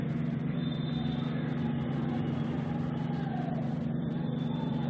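A steady low hum with faint hiss, with no distinct events.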